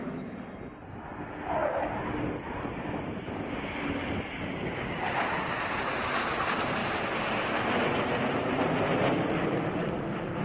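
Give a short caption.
Jet noise from a formation of nine Eurofighter Typhoons and their EJ200 turbofans flying past overhead.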